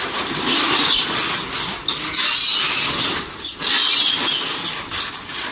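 Corrugated metal roller shutter being pushed up by hand, its slats rattling and clattering as it rolls up, in a few loud surges.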